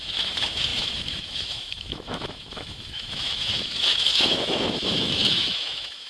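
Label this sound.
snow carving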